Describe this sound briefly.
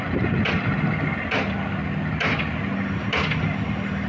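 Engine of a wooden fishing boat running steadily as the boat gets under way, a low even hum.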